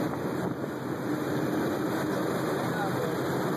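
Steady rush of wind and water aboard a catamaran under way, with the boat's engine running underneath.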